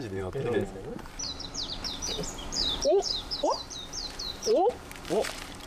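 A small songbird sings a run of about a dozen quick, high, down-slurred notes over about four seconds. Three short, loud upward-sliding sounds cut across it about halfway through and again near the end.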